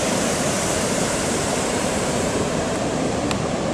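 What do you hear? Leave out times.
Steady, even rushing noise throughout, with a few faint ticks and no clear events.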